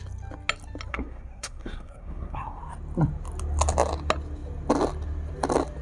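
Close-up mukbang eating sounds: chewing and crunching of food, with a few sharp clicks. Several louder crunches come in the second half.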